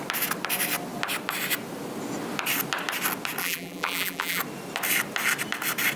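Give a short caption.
Chalk writing on a chalkboard: a run of short scratching strokes and light taps.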